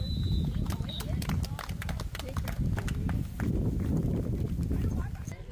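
A referee's whistle blown at the end of a youth football play: one steady high blast of under a second, then a brief second toot. Scattered hand claps from the sideline follow for a couple of seconds.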